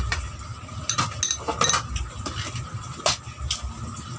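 Metal fork and spoon clinking and scraping against a plate as food is scooped up, several sharp irregular clinks.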